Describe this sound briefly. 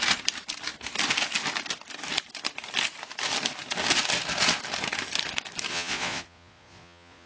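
Crinkling and rustling of MRE packaging as a food pouch is slid out of its cardboard sleeve and the plastic flameless ration heater bag is handled. The sound comes on and off.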